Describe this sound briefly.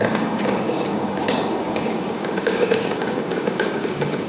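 Sharp clicks and light taps of metal as an old wall receptacle and its stiff wires are worked out of a metal electrical box.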